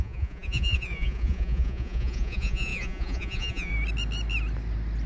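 Red-wattled lapwings giving shrill alarm calls in four or five short runs of quick notes: a nesting pair's alarm at intruders near their eggs.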